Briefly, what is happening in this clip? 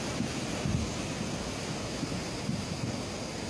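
Steady rushing noise of a muddy flood torrent.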